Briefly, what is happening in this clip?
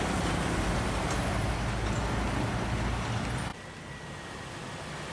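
Isuzu Giga box truck's diesel engine running loud with a steady low drone as it rounds a bend and pulls away.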